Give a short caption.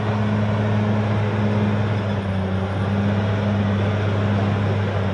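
Caterpillar D6R XL bulldozer's diesel engine running steadily.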